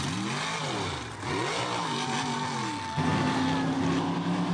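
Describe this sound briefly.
Big engines of lifted mud trucks revving hard at full throttle, the pitch climbing and dropping over and over as each truck launches and lands.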